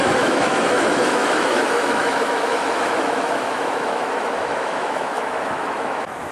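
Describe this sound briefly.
TTC CLRV electric streetcars running on street track among passing cars.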